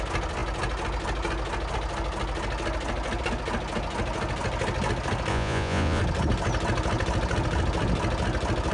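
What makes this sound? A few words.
tractor engine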